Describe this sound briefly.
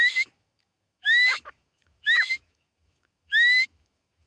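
Caged grey francolins (titar) calling.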